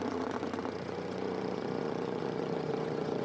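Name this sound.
motorcycle engine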